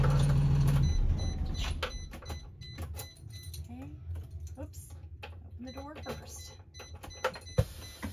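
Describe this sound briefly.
School bus engine idling.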